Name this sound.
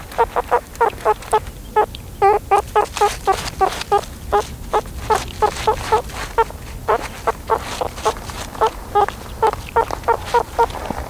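meerkat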